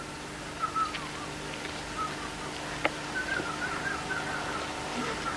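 A person whistling a wavering, warbling tune in short phrases, over a steady low hum, with a single click about three seconds in.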